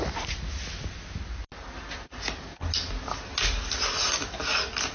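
Close-up eating sounds: soft, irregular mouth clicks and smacks as a mousse-like chocolate dessert is bitten and chewed. They start after a quiet stretch about a third of the way in.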